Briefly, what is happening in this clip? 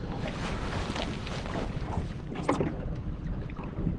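Wind buffeting the microphone and small waves slapping against an aluminium skiff's hull as it drifts, with a few brief knocks or splashes.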